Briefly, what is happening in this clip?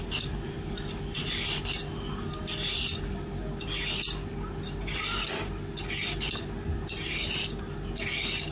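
A Y-shaped vegetable peeler scraping ribbons off a raw carrot.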